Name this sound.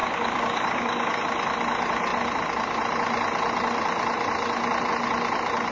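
bus engine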